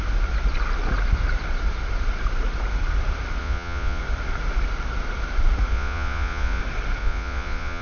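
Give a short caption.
Rushing river water of a rapid around a fishing kayak's hull, a steady noise with a low rumble underneath.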